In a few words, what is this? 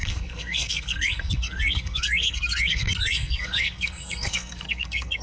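songbird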